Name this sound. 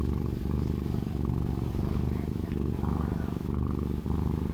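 cat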